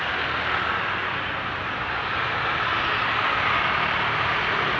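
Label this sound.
traffic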